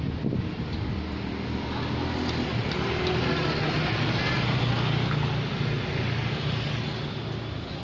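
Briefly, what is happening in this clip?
Street traffic.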